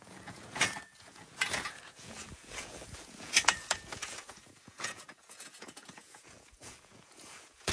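Folding camp cots being unfolded and set up: the metal frames clicking and knocking as the joints and legs lock into place, over the rustle of the fabric covers. A few separate sharp knocks, the loudest near the end.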